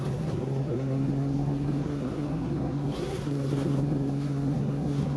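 A machine motor running with a steady drone, with brief rasping bursts about three seconds in and again near the end.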